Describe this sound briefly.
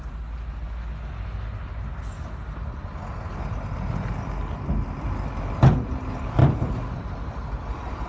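Dump truck engine running steadily, with about five sharp knocks spread through the first two-thirds.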